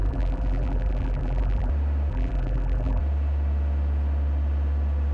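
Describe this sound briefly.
Mustang skid steer engine running steadily.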